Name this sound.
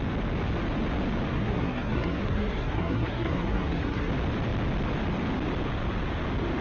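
wind noise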